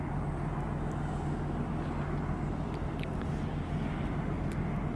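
Boeing 747-8F freighter's GEnx turbofan engines running at low taxi power as the jet rolls past, a steady low rumble.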